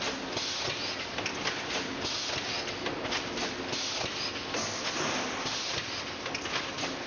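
Ideal GA 400 1600 automatic cable tray welding line running: a dense, continuous mechanical clatter of many quick clicks and clacks, broken every second or so by short bursts of hiss.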